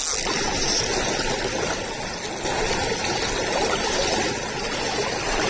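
Shallow river running over rocks, a steady watery rush, with a short high hiss just after the start.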